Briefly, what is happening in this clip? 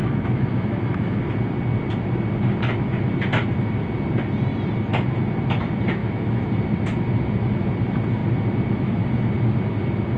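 Steady cabin noise of a jet airliner in flight: engine and airflow drone, low and even.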